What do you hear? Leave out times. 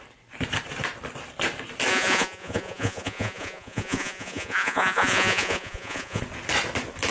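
Cardboard shipping box being torn and pulled open by hand: flaps scraping and crinkling, with irregular sharp cracks and a few louder ripping stretches.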